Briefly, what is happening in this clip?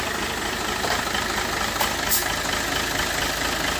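Truck engine idling steadily with a few sharp clicks over it.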